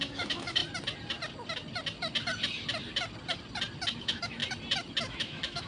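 Black-crowned night heron nestlings giving a rapid, continuous chatter of short, high calls, several a second and overlapping from more than one bird: begging calls from chicks in the nest.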